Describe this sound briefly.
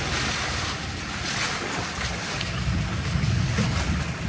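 Wind buffeting the microphone and water rushing past the hull of a sailing boat underway.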